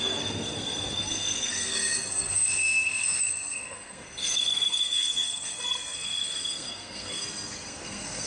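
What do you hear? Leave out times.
Double-stack container train rolling past on a curve: a steady rumble of wheels and cars with high wheel squeal.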